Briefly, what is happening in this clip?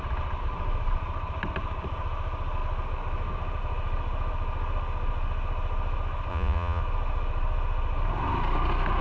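Motorcycle engine running on the move, its pitch rising and falling with throttle and gear changes, over wind and road noise.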